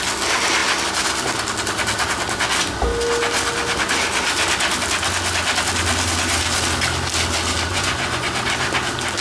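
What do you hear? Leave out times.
Hands being scrubbed.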